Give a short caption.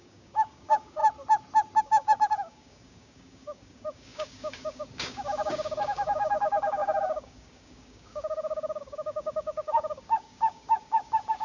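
A few groups of short, rapidly pulsed calls.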